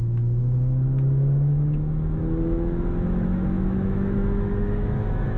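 Skoda Octavia RS's 2.0 TSI turbocharged four-cylinder under hard acceleration in one gear, heard from inside the cabin, its engine note rising steadily in pitch.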